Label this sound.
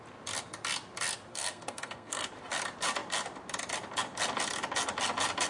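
ratchet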